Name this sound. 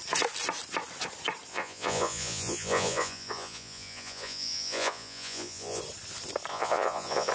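knife; frying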